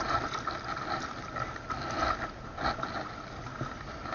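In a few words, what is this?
kayak paddle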